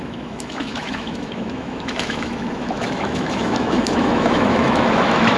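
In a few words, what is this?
water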